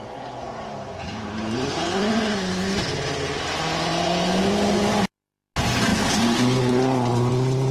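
Rally car engines at full throttle on a gravel stage. The first car comes closer, its pitch rising and dropping with the gear changes; after a short break in the sound just past halfway, a second car's engine holds a steady high note.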